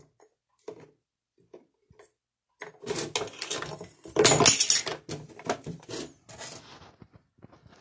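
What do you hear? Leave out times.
Handling noises: a clear plastic container.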